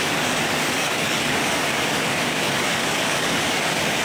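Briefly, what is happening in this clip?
Raging muddy floodwater torrent rushing past, a loud, steady roar of churning water.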